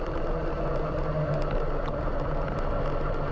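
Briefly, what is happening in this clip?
Steady, loud rumble and hum of a running vehicle, with no let-up or change.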